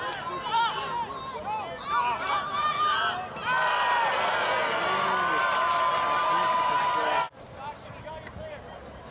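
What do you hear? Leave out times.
Sideline crowd of players and spectators shouting and calling out.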